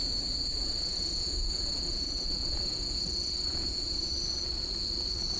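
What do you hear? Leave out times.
Evening insects calling: one steady high-pitched trill.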